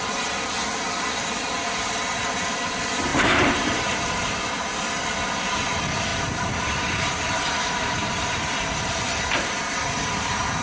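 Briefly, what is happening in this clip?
Rebuilt Bulleid West Country class steam locomotive No. 34028 Eddystone moving slowly while shunting, with a steady hiss of steam.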